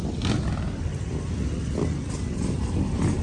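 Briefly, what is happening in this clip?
Car engine running with a low, steady rumble, with indistinct voices behind it.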